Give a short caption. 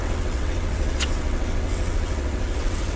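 A steady low electrical hum.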